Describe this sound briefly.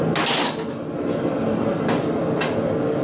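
A forge running with a steady rushing noise.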